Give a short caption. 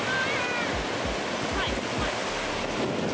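Ocean surf washing in steadily, with wind buffeting the microphone in low thumps.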